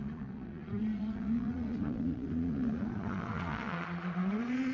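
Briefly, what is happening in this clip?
Drift car's engine held at high revs, its pitch wavering up and down.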